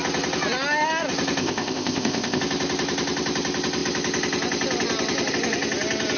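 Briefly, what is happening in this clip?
Motorboat engine running steadily, a rapid even chugging, as the boat moves across the river.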